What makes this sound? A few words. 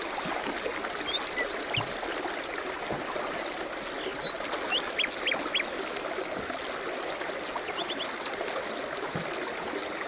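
stream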